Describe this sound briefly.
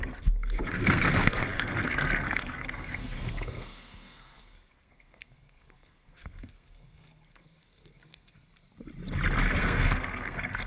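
Scuba diver breathing through a regulator underwater.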